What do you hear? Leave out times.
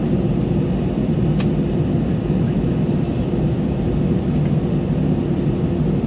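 Cabin noise of an Airbus A320-214 taxiing, its CFM56-5B engines at idle: a steady low drone with a constant hum in it.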